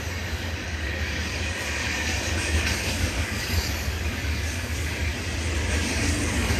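Florida East Coast Railway freight cars rolling past at speed: a steady rumble of steel wheels on the rails.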